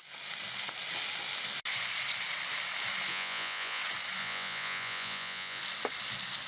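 A beer can's ring-pull clicks open about a third of half a second in, followed by a steady, loud sizzle of chicken feet frying in a hot wok as beer is poured over them. The sizzle drops away near the end.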